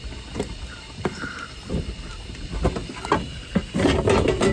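Plastic and metal handling clicks as a power plug is pushed into a weatherproof outdoor outlet, then a quick run of loud knocks and clatter about three and a half seconds in.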